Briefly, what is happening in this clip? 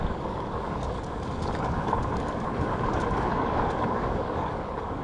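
Wind rushing over an action camera's microphone and knobby tyres rolling over a dirt trail on a fast mountain-bike descent, with a few knocks from bumps. The rush grows steadily louder as the speed climbs.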